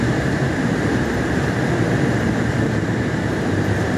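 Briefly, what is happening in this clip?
Inside a moving passenger train: the steady running noise of the carriage on the rails, with faint steady whining tones over it.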